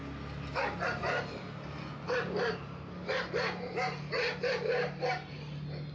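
Recorded Doberman barking played through a phone's small speaker: three barks about half a second in, two more, a quick run of about seven, then a single bark near the end.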